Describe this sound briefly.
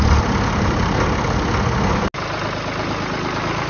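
Tractor engine running with a fast, steady knocking beat.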